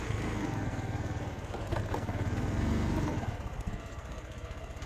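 Motorcycle engine running on the move. It swells a little about three seconds in and eases off soon after, with a few light knocks.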